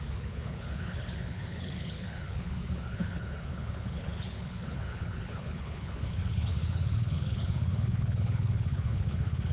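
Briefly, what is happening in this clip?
Outdoor ambience.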